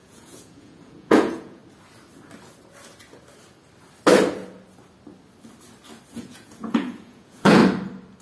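Paperback study books being set down one at a time onto a spread of other books on the floor: three sharp slaps about three seconds apart, with a few softer knocks and shuffles between.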